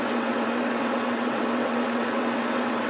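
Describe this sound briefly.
A steady hum at one unchanging pitch over a constant hiss, with a few faint ticks.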